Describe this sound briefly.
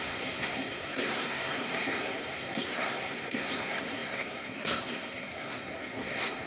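Chicken and potato curry sizzling in a pan while a flat steel spatula stirs it, its edge scraping and clicking against the pan.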